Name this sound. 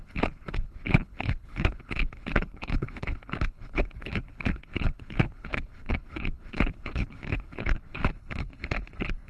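footsteps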